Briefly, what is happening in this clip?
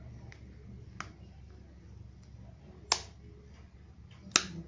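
A few sharp clicks and taps from a smartphone in a clear plastic case being handled.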